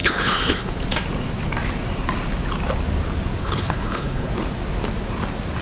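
A person eating soup curry: a short noisy slurp from a wooden spoon, then chewing with small scattered clicks.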